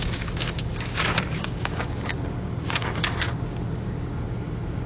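Semi-truck engine idling with a steady low hum. Over it come a scatter of light clicks and rustles from handling, which stop about four seconds in.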